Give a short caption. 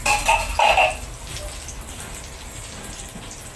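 Kitchen clatter of dishes and utensils clinking and knocking, with some liquid splashing, as canned sliced mushrooms are drained.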